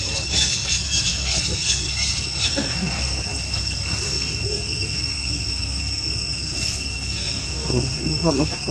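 Steady high-pitched drone of an insect chorus, held as a few unchanging tones, with faint voices underneath and a short louder burst of vocal sound near the end.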